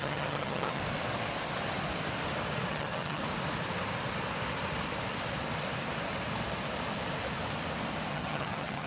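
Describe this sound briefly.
Valley stream running over rocks.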